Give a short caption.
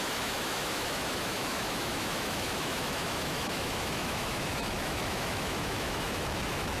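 Onboard audio of a high-power rocket launch.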